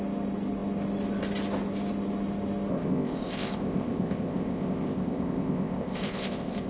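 Steady low electrical hum, with a few faint, short, crisp sounds of a knife cutting through raw apple on a plastic cutting board.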